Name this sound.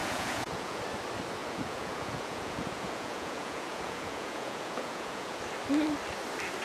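weir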